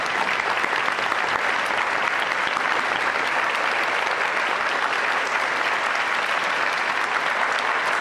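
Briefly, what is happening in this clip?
Audience applause in a concert hall, a steady unbroken clapping that neither swells nor fades.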